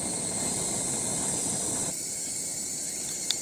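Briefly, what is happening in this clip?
Portable gas cartridge stove burner hissing steadily under a long-handled hot sandwich iron.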